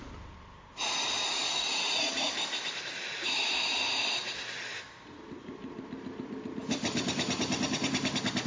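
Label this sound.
air engine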